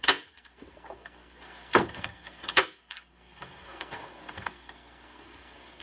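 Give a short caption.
Upholstery staple gun firing staples into a wooden chair frame.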